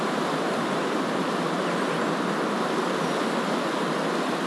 Recording of a spa park atmosphere on a windy day with clearly hearable tree branches squeaking.
Quality isn't best due to the weather conditions...
Recorded with an Olympus LS-P4.
województwo dolnośląskie, Polska, February 2022